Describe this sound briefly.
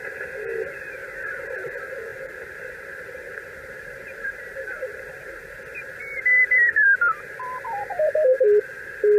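Elecraft KX1 receiver audio played through a homemade resonant PVC-tube CW speaker, with the filter wide open: band hiss and Morse code tones.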